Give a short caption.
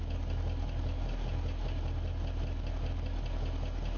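1970 Dodge Charger's 318 small-block V8 idling steadily with a deep low rumble.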